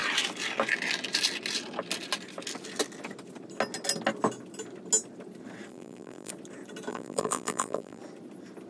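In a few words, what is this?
metal parts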